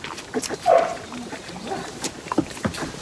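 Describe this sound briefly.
Zwartbles lamb sucking at a milk-bottle teat: faint, irregular sucking and smacking clicks.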